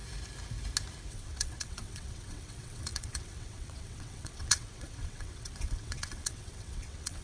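Burning Christmas-tree branches crackling in a fireplace fire: irregular sharp pops, the loudest about four and a half seconds in, over a low steady rumble of flames.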